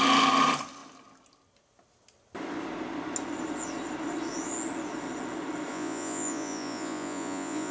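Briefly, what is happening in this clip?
Food processor blending soaked cashews with liquid into a paste: a few short pulses.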